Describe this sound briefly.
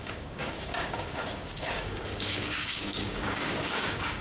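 Gloved hands handling a cast-iron tilting angle plate.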